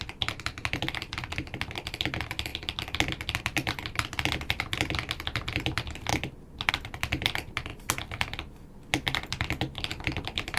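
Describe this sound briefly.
Fast continuous typing on a Keychron V2 mechanical keyboard with lubed Akko Lavender switches and PBT keycaps, its keystrokes popping like bubble wrap.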